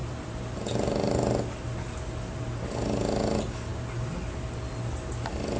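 French bulldog snoring in its sleep: a buzzing snore about every two and a half seconds, each under a second long, the third starting near the end.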